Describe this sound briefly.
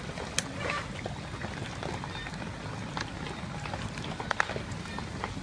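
Water drops falling on leaves and water, making a steady patter with scattered sharper ticks.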